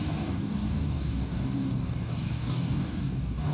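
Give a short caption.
Lifted 4x4 mud trucks' engines revving up and down as they push through water and mud.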